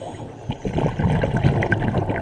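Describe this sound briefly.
Scuba diver breathing through a regulator underwater.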